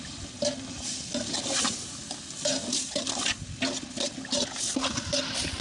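Metal ladle stirring mushrooms and masala in a large aluminium pot, with irregular scrapes and knocks of the ladle against the pot and frying in oil beneath. Hands swish water in a nearby basin as more mushrooms are washed.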